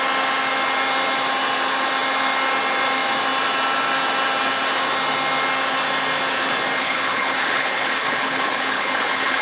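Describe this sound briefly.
Steady hiss with a constant low hum and several thin, steady high whining tones.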